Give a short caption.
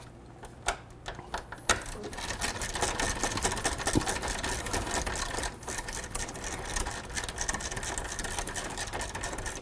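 Socket ratchet clicking while turning a motorcycle brake caliper mounting bolt.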